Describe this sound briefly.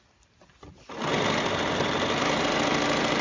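BERNINA 770 sewing machine stitching binding onto a fabric basket in several runs.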